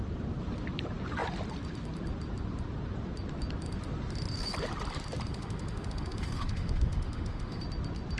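Steady outdoor noise of river water, with three short splash-like sounds, the loudest near the end, and a faint fast high ticking throughout.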